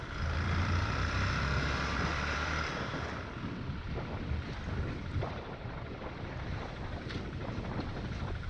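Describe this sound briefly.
A vehicle engine running steadily.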